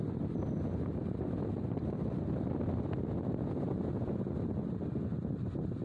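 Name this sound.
wind noise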